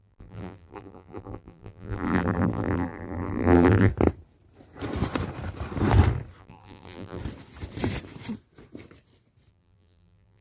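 A duffel bag's zipper being pulled open and the bag's fabric rustling as it is rummaged through, in two long noisy stretches, then a few small clicks as the noise dies away near the end.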